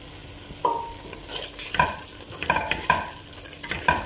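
A spatula stirring thick tomato sauce and broccoli in a stainless steel pot, knocking against the pot about six times with a brief metallic ring, over the sauce simmering.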